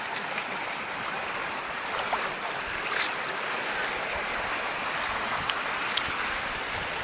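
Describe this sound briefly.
Steady rushing noise of wind on a phone's microphone, with a few faint clicks.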